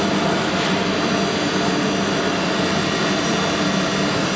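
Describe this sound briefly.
ATC CNC router with a boring and drilling unit at work, its spindle and bit cutting into a laminated particleboard panel.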